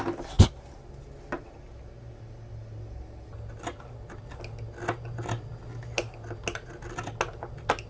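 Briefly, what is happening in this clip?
Steel chisel paring and scraping the inside corner of a rebate in hardwood: irregular sharp clicks and short scrapes.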